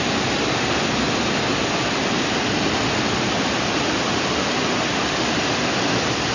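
Waterfall cascading down a rock face into a shallow pool: a steady, even rush of falling water.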